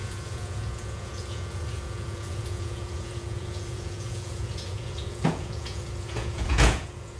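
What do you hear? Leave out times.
Steady low kitchen hum with a few sharp knocks and clatters of bottles and containers being handled at a cabinet.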